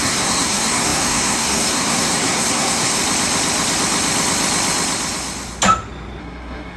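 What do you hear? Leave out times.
Truck engine idling steadily.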